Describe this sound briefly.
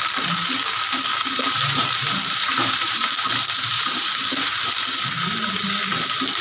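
Sliced onions sizzling in hot oil in a pan, freshly added and being sautéed, with a spatula scraping and stirring them around the pan throughout.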